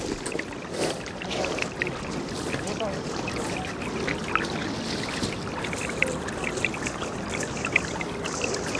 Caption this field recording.
People on the beach with little water streaming and smooth stones